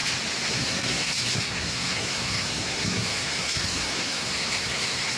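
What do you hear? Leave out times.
Storm rain and strong gusting wind tossing palm and broadleaf trees, with gusts buffeting the microphone in uneven low rumbles.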